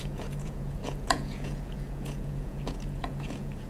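Close-miked chewing and crunching of asinan sayur, a pickled raw-vegetable salad, with scattered sharp crunches and wet mouth clicks, the loudest crunch about a second in, over a steady low hum.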